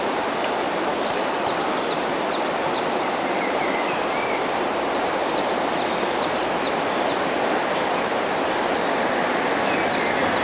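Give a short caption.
River water flowing steadily.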